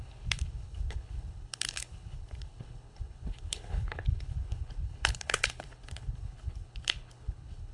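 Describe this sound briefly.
Hands crushing and crumbling hard pieces of gym chalk in a tub of chalk powder: irregular crunches and sharp snaps.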